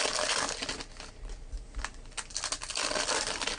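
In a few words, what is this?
card pack wrapper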